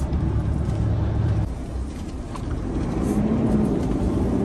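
Volvo FH lorry's diesel engine running at low speed, heard from inside the cab during a slow manoeuvre. The engine eases off about one and a half seconds in and picks up again about a second later.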